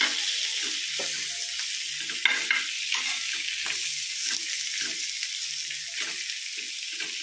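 Rava-coated tilapia pieces sizzling in shallow oil on a flat pan, with a metal spatula scraping the pan as the pieces are turned. A sharper clatter of metal on the pan about two and a half seconds in.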